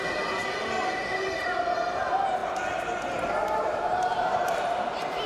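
Many indistinct voices talking and calling out at once in a large sports hall, with a few faint knocks.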